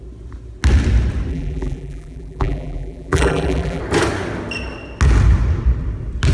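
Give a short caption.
Basketball bouncing on a hardwood gym floor: repeated thuds, some in short runs that die away as the ball settles, each ringing in the hall's echo. A few short high squeaks are heard now and then.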